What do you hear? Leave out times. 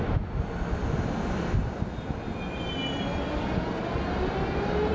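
Taiwan Railway EMU500-series electric multiple unit pulling away from a station.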